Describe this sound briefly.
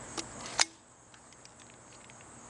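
Outdoor summer ambience.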